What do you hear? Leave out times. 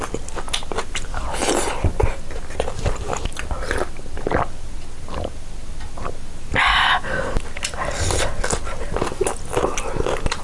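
Mouth sounds of someone eating rice and curry by hand: continuous chewing with many small wet clicks and crunchy bites.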